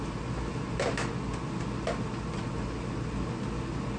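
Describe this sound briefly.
A steady mechanical hum runs throughout. Over it come a few scattered clicks and knocks as a hand chopper strikes cooked cabbage leaves in a plastic bowl.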